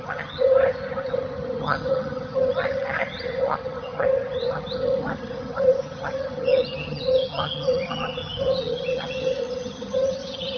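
Outdoor wildlife ambience of birds calling: a short low call repeated about twice a second, with higher twittering chirps joining about six and a half seconds in.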